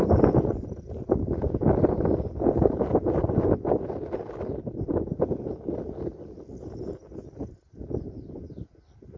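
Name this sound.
wind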